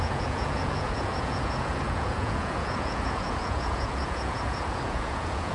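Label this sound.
insect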